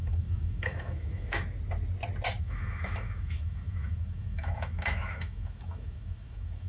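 Light handling noise: a handful of faint, scattered clicks, the sharpest about two and a half seconds in, and brief soft rustles over a low steady hum.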